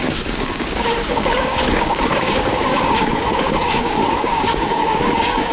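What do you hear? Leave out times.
Mountain bike coasting down a track of packed snow: tyre rumble and rattling knocks from the bike over the bumps.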